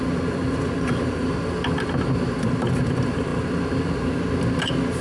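Steady low background hum with a few faint clicks and taps of hand work against the firewall bracket, the sharpest two near the end.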